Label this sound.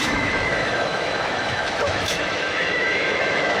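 sound effects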